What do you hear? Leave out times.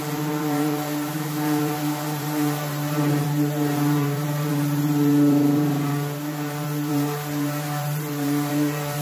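Milwaukee random orbital sander running steadily with its round pad pressed on a bare wooden stool seat: a loud, even motor hum with a strong low note.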